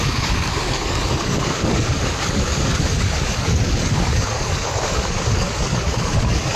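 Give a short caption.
Irrigation water gushing from a pipe outlet and rushing along an earthen field channel as a steady noise, with wind buffeting the microphone.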